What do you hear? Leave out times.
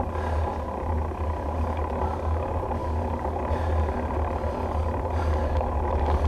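Bicycle rolling along a paved trail: steady wind noise on the handlebar camera's microphone with the hum of the tyres on the pavement. A few sharp knocks come as the wheels go over bumps and cracks in the path.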